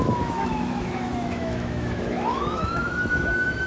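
Emergency vehicle siren wailing in the distance: one slow tone that slides down for about two seconds, then sweeps back up and holds high near the end.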